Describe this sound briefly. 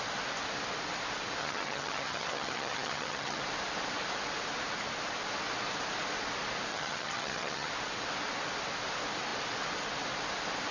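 Steady rain falling, an even, unbroken hiss that neither swells nor fades.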